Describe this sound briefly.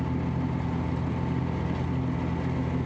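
Deutz-Fahr M 2385 combine harvester running steadily while harvesting barley, its diesel engine and threshing machinery making a constant drone.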